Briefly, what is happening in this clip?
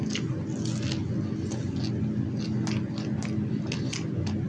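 A person chewing and biting into a sub sandwich, with many irregular small wet clicks and crunches. A steady low hum runs underneath.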